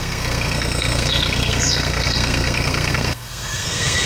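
A large motorhome's engine running steadily with an even low throb, a few bird chirps over it. About three seconds in it cuts off sharply and a jet airliner's engine whine starts, rising in pitch as it spools up.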